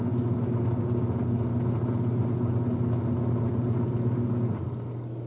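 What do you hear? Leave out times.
Twin-tub washing machine's wash motor running in its wash cycle.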